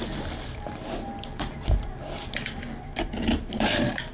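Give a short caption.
Cardboard boxes and packaging handled on a table: scattered clicks and knocks.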